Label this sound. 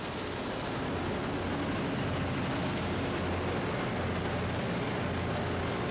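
diesel generator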